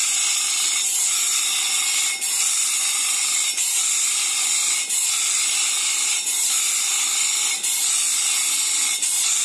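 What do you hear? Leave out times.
Electric bench grinder's abrasive wheel grinding the steel teeth of a sawmill bandsaw blade to sharpen it.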